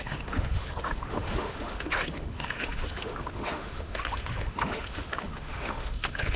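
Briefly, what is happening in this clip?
Kayak paddle splashing and water washing against the hull, with wind gusting on the microphone.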